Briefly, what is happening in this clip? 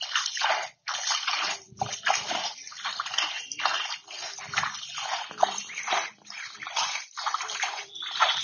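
Hands groping and splashing in shallow muddy water: a quick, irregular run of small splashes, sloshes and squelches.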